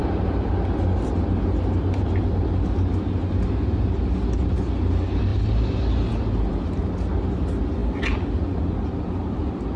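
Steady low background rumble, with one brief high rising chirp about eight seconds in.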